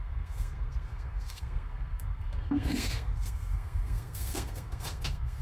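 Shrink-wrapped cardboard box being picked up and turned in gloved hands: scattered crinkles, taps and rustles of the plastic wrap, loudest about two and a half seconds in, over a steady low hum.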